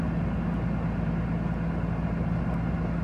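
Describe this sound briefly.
Heavy diesel engine idling steadily.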